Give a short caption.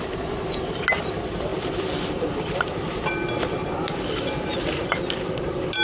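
Glass bangles clinking, with light knocks of a wooden rolling pin and hands on a stone slab as puri dough is rolled out.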